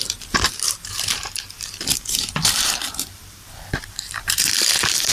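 Plastic shrink-wrap on a Blu-ray case being torn and peeled off by hand: scattered faint crackles and ticks, then a louder, denser crinkling of the film about four seconds in.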